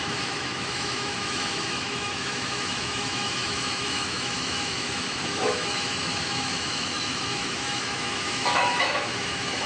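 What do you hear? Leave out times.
Steady, loud hissing noise of machinery in a steel fabrication hall.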